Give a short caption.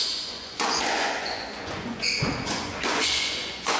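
Squash rally: the ball cracks off rackets and walls again and again at an irregular pace, with short high squeaks from the players' shoes on the wooden court floor.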